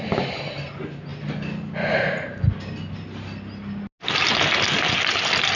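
Soft squelching of battered vegetable strips being mixed by hand in a steel bowl. About three and a half seconds in, after a brief gap, this gives way to loud sizzling and crackling as the pieces deep-fry in hot oil in a wok.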